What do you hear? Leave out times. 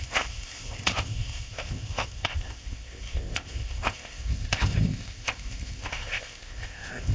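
Fried rice stirred and scraped in a pan with a plastic rice paddle, the paddle knocking against the pan in irregular clicks. The rice sizzles as it fries on a gas burner.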